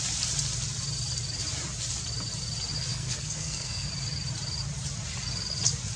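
An insect trilling in short, high-pitched buzzes about once a second, over a steady low rumble.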